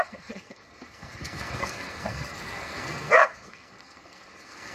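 A dog barking twice in play, two short loud barks about three seconds apart, over a steady outdoor background.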